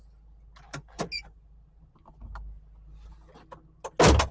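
Scattered small clicks and knocks of controls being worked in a van's cab, with a brief low rumble about two and a half seconds in, then one loud thunk near the end.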